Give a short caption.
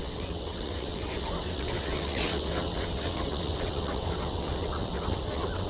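Dusk marsh ambience.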